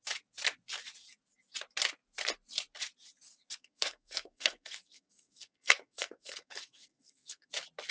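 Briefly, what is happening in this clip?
Tarot cards being shuffled by hand.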